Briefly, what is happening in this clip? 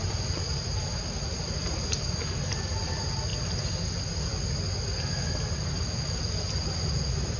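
Steady high-pitched insect drone over a low rumble.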